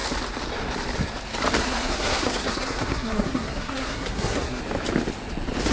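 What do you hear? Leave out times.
Mountain bike descending a leaf-covered dirt trail at speed.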